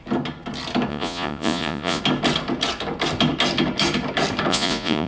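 Hand socket ratchet clicking in quick, rapid strokes as it tightens a side bar bracket bolt.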